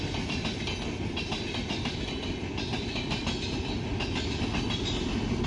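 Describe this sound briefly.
Indian Railways passenger coaches running past at speed, a continuous rumble with wheels clattering over the rail joints.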